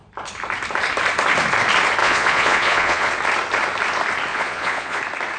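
Audience applauding. The clapping breaks out suddenly after a brief silence about half a second in, then gradually dies down near the end.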